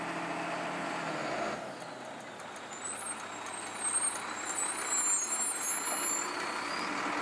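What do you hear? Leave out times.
Engine of a Wittke Express manual side-load garbage truck running steadily as the truck works a curbside recycling stop.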